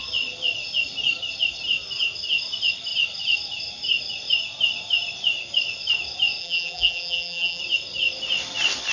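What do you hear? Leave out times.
Night call of a leaf insect (Phyllium pulchrifolium), the 'ciang ciang' call.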